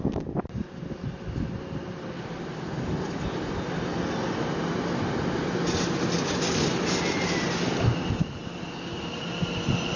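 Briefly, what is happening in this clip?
London Overground electric multiple unit running alongside the platform. A rumble builds as it approaches.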